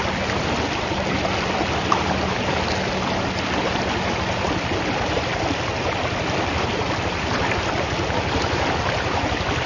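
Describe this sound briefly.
Shallow rocky river running steadily over a riffle, an even rush of water.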